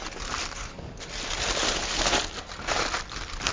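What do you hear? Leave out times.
Aluminium foil being crumpled and folded by gloved hands in irregular crinkling rustles, sealing the foil tightly over rice and meat in a pot so it cooks in its own steam.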